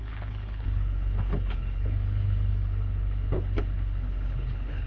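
Chevrolet sedan running at idle with a steady low rumble that gets louder about a second in, with a few sharp clicks and knocks as the driver's door is opened.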